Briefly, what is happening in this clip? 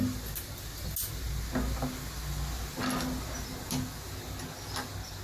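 Sharp, separate metallic clicks and clinks from a reloading press being worked and brass 9mm cases being handled.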